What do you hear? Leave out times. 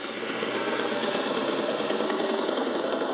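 Simulated engine sound from an ESP32 RC engine sound controller, played through two small speakers. The revs climb steadily.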